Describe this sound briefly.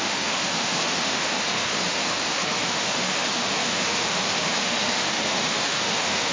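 Saruo Falls, a tall waterfall and the stepped cascade below it, rushing steadily.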